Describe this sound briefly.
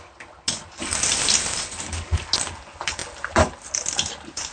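Boiled garadu (yam) chunks deep-frying in a kadai of hot oil, sizzling and crackling in spurts as the moist pieces hit the oil, with sharp clicks of a slotted metal spoon against the pan.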